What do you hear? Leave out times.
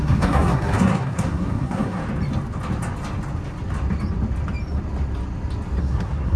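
A boat engine running steadily under repeated clanks and rattles of a wire crab pot being shaken out and handled.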